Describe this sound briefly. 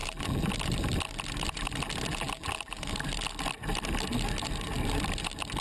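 Mountain bike ridden fast along a dirt trail: tyres crunching over dirt and roots, with a constant rattle and clatter of the bike over the bumps and a low wind rumble on the microphone.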